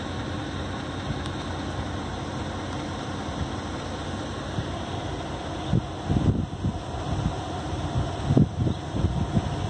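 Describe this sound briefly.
Steady low outdoor rumble.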